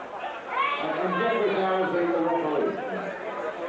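Indistinct voices of people talking.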